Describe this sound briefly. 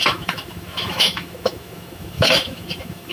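Hand-assembly handling noises on a metal-frame table with a laminated panel shelf: a string of irregular light knocks, taps and scrapes as the parts and styrofoam packing are handled.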